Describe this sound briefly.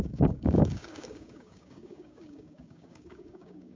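Tippler pigeons cooing softly.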